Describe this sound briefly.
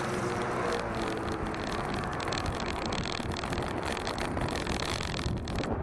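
Wind buffeting an SJ5000X action camera's microphone on a moving bicycle, a loud, steady rush mixed with road and traffic noise.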